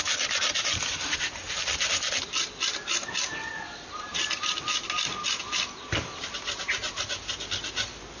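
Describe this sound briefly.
Hands rubbing salt into raw fish steaks in a metal basin, with rapid wet scraping strokes.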